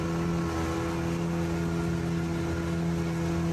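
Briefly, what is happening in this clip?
Boat's outboard motor running steadily at cruising speed, a loud, even engine note over rushing noise.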